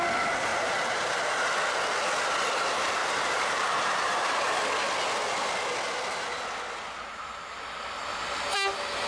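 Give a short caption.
A train passing close by on the rails: a tone falling in pitch as it goes past.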